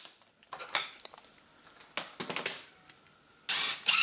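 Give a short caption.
Makita 18V cordless drill driving screws into wood in many short bursts, with brief pauses between them.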